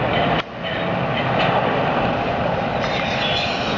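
Jet airliner's engines at take-off power during the take-off roll, heard from a distance as a steady rushing noise. The level drops suddenly just under half a second in, then holds steady.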